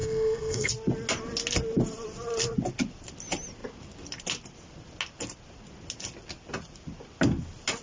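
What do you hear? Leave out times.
Scratching and clicking of an uncapping fork scraping wax cappings off a capped honey frame.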